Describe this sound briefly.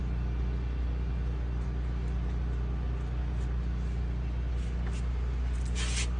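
Steady low mechanical drone of a running motor.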